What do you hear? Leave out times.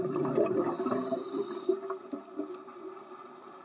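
A scuba diver breathing through a regulator underwater.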